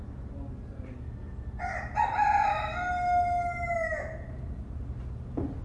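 Rooster crowing once, a cock-a-doodle-doo of about two and a half seconds that ends on a long held note falling slightly in pitch.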